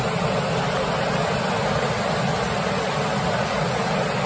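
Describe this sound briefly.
Steady rush of a mountain stream's rapids, white water running over rocks, even and unbroken.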